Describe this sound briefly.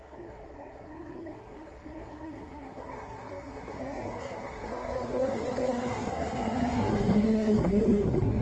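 ÖBB class 4020 electric multiple unit pulling into a station: its whine falls steadily in pitch as the train slows.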